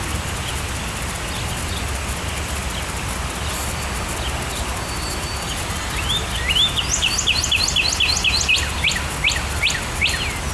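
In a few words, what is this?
bird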